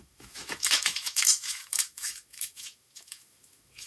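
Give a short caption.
Slime and its add-ins being pressed, stretched and mixed by hand, giving crackles, pops and clicks.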